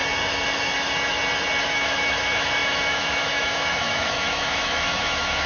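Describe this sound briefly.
Ozito hot-air heat gun running steadily: a continuous rushing blow of air with a faint steady whine, as it heats the fridge door's rubber seal to soften it.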